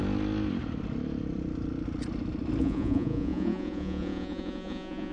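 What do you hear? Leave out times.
A GPX 300R motorcycle's double-overhead-cam engine running under way on a modified open-loop fuel and spark tune. The revs climb and drop a couple of times as the throttle is worked.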